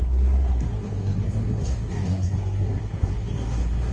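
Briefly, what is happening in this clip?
Scania K310UD double-decker bus on the move, heard on board: a steady engine and road rumble with light rattles from the body. Early on a high whine slides down and fades.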